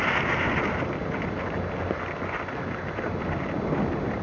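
Steady wind noise on the microphone over lapping water, with a brief hiss of spray in about the first second as a heeled model yacht's hull cuts past close by.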